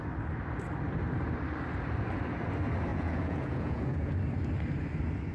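Steady low outdoor rumble with no clear tone, swelling gently toward the middle and easing slightly near the end.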